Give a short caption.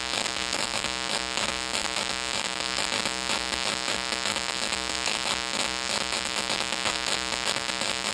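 Steady buzzing hum with a fast, even crackle throughout, unchanging over the whole stretch.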